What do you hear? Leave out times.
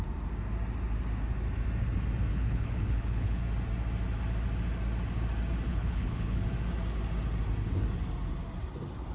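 Steady engine and road noise inside the cab of a truck driving along a winding road.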